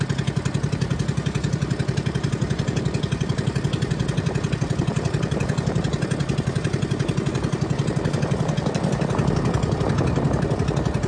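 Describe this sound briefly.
Small engine of a motorised outrigger boat running steadily, a fast even pulsing beat.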